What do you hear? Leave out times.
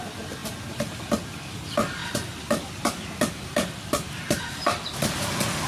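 Wooden pestle pounding in a large wooden mortar.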